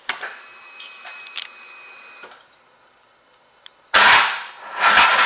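2008 Harley-Davidson Ultra Classic being started: a click as the ignition switches on, followed by a steady faint whine for about two seconds as the fuel pump primes. About four seconds in, the starter cranks and the Twin Cam V-twin fires loudly through its Vance & Hines exhaust, dipping and then picking up again near the end.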